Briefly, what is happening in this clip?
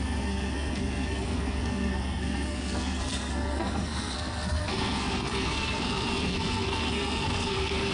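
Diesel engine of a JCB 3DX backhoe loader running steadily while the backhoe digs.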